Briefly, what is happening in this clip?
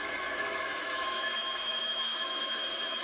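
Bandsaw running steadily while a thin hardwood board is fed through the blade, a continuous machine noise with a high, steady whine.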